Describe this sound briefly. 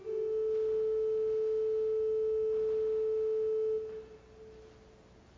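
Pipe organ playing a soft flute-like stop: a short note, two slightly lower short notes.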